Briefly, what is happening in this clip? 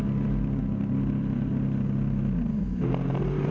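Jet ski engine, heard from on board, running at a steady high speed.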